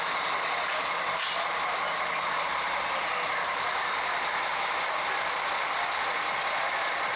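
Mobile crane's diesel engine running steadily, with two short clicks about a second and a half and one and a half seconds in.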